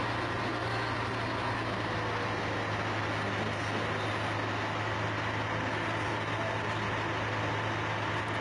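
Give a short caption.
Vehicle engine running steadily: an even low hum with a hiss over it that does not change, heard from inside a vehicle cab.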